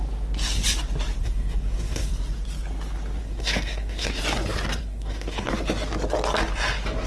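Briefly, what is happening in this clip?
Folded paper CD insert being handled and unfolded into a fold-out poster.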